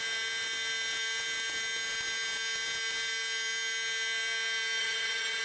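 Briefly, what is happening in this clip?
Steady electric motor hum with a set of high, unchanging whining tones, running the whole time the HVLP spray gun is laying on basecoat.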